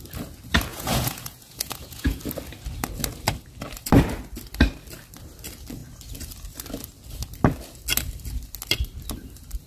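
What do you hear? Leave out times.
Dry grass and brush crackling and rustling in irregular short bursts.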